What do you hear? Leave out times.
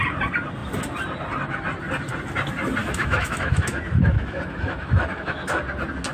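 A dog panting steadily.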